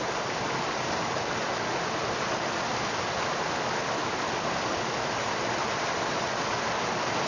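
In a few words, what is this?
stream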